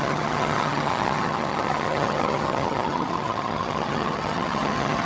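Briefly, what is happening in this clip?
Class 168 diesel multiple unit running through a station: a steady diesel engine drone with wheel and rail noise, opened by a sharp hiss of air.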